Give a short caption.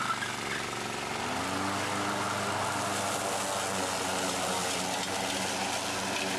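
Wolf-Garten ride-on mower's petrol engine running under load as the mower drives over wet, muddy ground.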